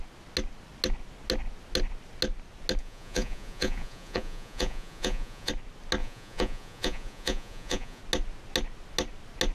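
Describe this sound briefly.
Gränsfors Bruks mini hatchet chopping a thin cedar stick against a driftwood log.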